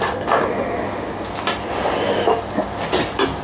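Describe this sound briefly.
Scattered small clicks and taps of a screwdriver on the metal lid of a milling machine's one-shot lube oil pump reservoir as its screws are undone, with quiet handling noise between them.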